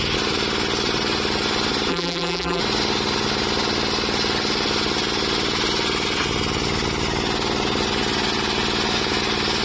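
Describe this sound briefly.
Small engine running steadily to drive a homemade circular saw bench, its large blade cutting lengthwise through a waru (sea hibiscus) log.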